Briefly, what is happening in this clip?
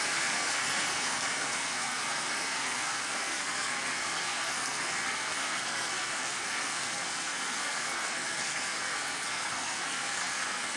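Heavy rain pouring steadily onto foliage and puddled ground, a dense even hiss.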